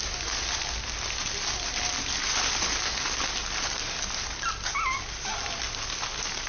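Young puppies whimpering and squeaking a few times in short high cries, most clearly about four and a half seconds in and once more near the end, over a steady hiss.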